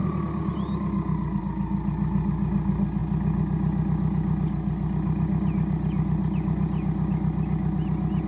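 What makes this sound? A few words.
car exhaust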